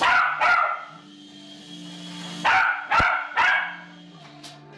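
Small dog barking five times: two sharp barks, then after a pause of about two seconds, three more in quick succession.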